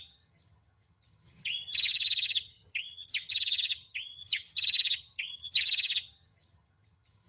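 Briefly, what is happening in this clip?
Caged female tailorbird (prenjak) calling.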